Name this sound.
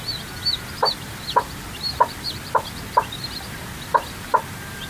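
chicken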